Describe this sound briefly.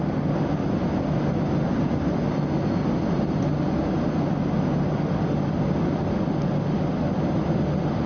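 Steady jet airliner engine and airflow noise, as heard inside a cabin in flight, holding one even level with no rise or fall.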